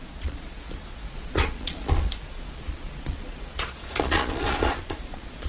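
Mini marshmallows being picked up by hand and placed on a whipped-cream-topped hot chocolate: a few soft, scattered taps, with a longer soft rustle about three and a half seconds in.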